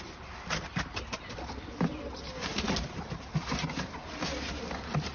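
Domestic pigeons cooing, with scattered knocks and scuffs as a cardboard box is handled; one sharp knock about five seconds in.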